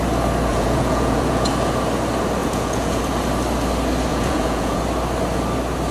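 Hydraulic excavator's diesel engine running steadily: a constant low drone with a thin, steady whine above it.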